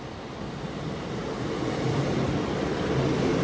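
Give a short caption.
Two coupled Class 150 Sprinter diesel multiple units running into the platform, their rumble building as they approach.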